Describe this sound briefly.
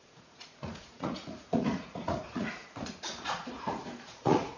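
An American Staffordshire terrier's paws and claws scrabbling and knocking on bare wooden floorboards as she spins chasing her tail.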